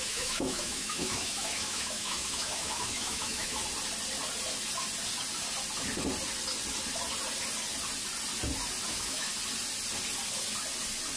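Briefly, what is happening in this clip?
Kitchen tap running steadily into a sink as a cutting board is rinsed under it, with a few knocks of the board against the sink.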